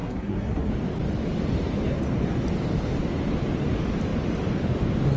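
Steady low rush of ocean surf mixed with wind buffeting the microphone.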